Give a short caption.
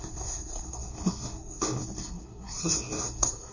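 Kittens mewing over and over in short cries that rise and fall in pitch. Scattered clicks and rustles run beneath them.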